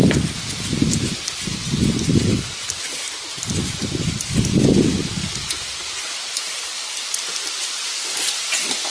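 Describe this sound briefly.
Hand work in a car's engine bay while a bolt is undone: rustling of a gloved hand among hoses and parts, and scattered light clicks of metal on metal. Irregular low rumbling bursts come and go.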